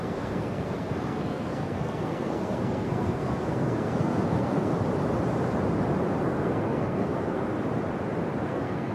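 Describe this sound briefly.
Ocean surf breaking and washing in.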